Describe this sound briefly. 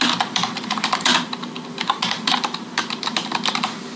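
Typing on a computer keyboard.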